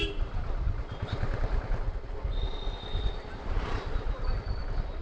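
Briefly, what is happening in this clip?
Motorcycle engine running steadily while riding through street traffic.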